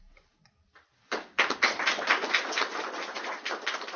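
A small audience applauding, starting about a second in.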